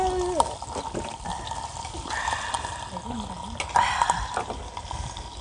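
Food sizzling on a tabletop grill pan, a steady hiss, with short scrapes and clatters of tongs and chopsticks on the pan.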